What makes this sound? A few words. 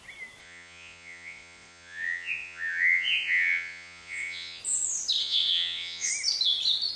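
bird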